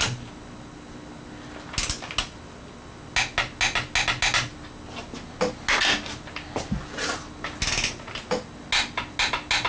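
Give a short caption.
Torque wrench ratcheting in short runs of sharp metallic clicks, with pauses between, as the nuts on an air-cooled VW Type 1 engine case are tightened.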